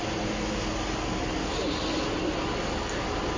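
Steady background hum and hiss of lab machinery and ventilation, with no distinct events.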